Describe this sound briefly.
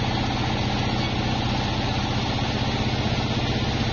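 A band sawmill running steadily while its blade saws lengthwise through a wadang log, an even mechanical hum under a steady hiss of sawing.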